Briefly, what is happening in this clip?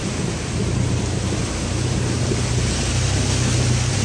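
4Runner's engine running with a steady low drone as the truck wades through a shallow creek, with water sloshing and splashing around the tyres and body.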